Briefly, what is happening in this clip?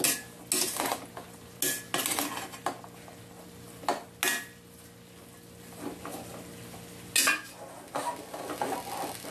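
A cooking utensil stirring and tossing bamboo shoot strips and meat in a stainless steel pot, with irregular clinks and scrapes of metal against the pot coming in clusters. A steady low hum runs underneath.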